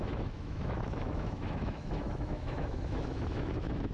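Wind buffeting the microphone of a Sodi go-kart driving at speed, with the kart's engine running underneath.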